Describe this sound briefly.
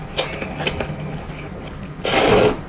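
A man eating noodles in soup.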